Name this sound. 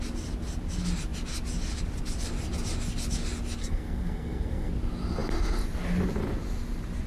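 cloth rubbing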